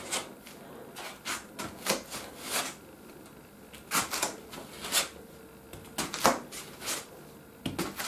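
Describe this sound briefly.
Soft, irregular rustles and light brushes of a bare foot moving over a rubber exercise mat as the toes pick up and drop small bundles of yarn, some strokes louder than others.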